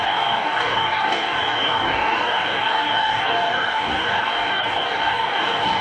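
Milling machine running with a boring head in the spindle, boring the pressed-in intermediate-shaft bushing of an LT230 transfer case housing out to final size. It makes a steady whine with a few light ticks.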